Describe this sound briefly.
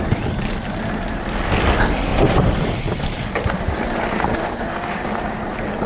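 Mountain bike rolling over a wooden plank bridge.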